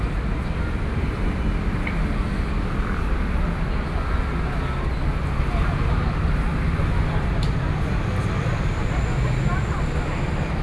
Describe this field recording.
walking In the hospital, Then out of the hospital, Binaural recordings, Zoom H4n+ Soundman OKM II